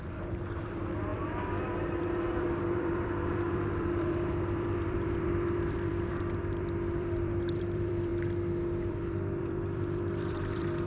kill van kull staten island
dredging boats, planes, waves, distant birds